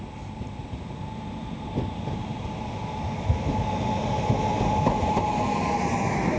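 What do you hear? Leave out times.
Pesa Elf electric multiple unit arriving along the platform.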